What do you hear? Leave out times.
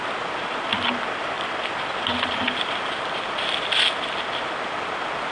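Steady hiss of a trail camera's microphone.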